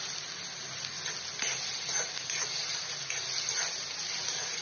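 Chopped onion, tomato and green chilli sizzling in hot oil in a kadhai, with a metal spatula scraping and tapping the pan now and then as the mixture is stirred.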